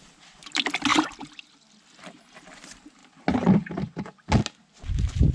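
A traíra splashing in a bucket of muddy water as it is dropped in, followed by a few sharp knocks and snaps as the bucket's plastic lid is pressed shut. Near the end a steady low rumble sets in.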